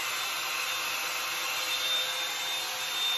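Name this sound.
hair dryer brush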